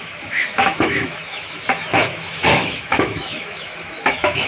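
Long metal ladle knocking and scraping against the inside of a large metal cooking pot as a big batch of biryani rice is stirred, with about eight sharp knocks spread unevenly through.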